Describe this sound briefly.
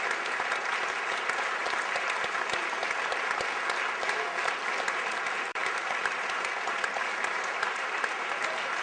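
Large concert audience applauding steadily, a dense, even clapping that keeps up without a break.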